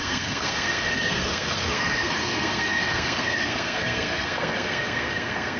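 Fortuna universal hydraulic cylindrical grinder running: a steady high whine over a loud mechanical hiss.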